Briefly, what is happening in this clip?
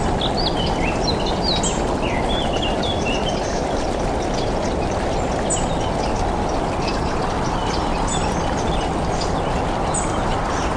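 Steady rushing noise, with short high bird chirps scattered throughout.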